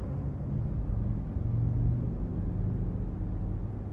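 A low, steady rumble with no speech, swelling a little around the middle.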